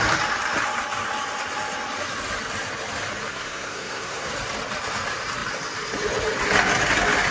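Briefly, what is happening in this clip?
Battery-powered Tomy Plarail toy trains running laps on plastic track.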